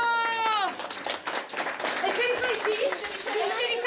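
A voice holds the last chanted note for about a second, then children's hand percussion (rhythm sticks and shakers) clicks and rattles loosely, without a beat, amid children's chatter; near the end comes a brief hissing shake.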